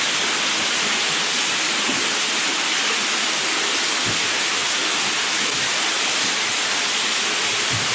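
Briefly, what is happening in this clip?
A small underground waterfall splashing steadily down a limestone cave wall, an even hiss of falling water, with a few soft knocks underneath.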